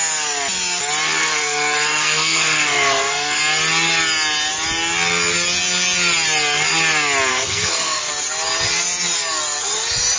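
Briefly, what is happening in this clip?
Angle grinder with a sanding disc grinding a steel knife blade: a continuous high motor whine that keeps wavering up and down in pitch as the disc bites and eases, over a loud grinding hiss of abrasive on steel.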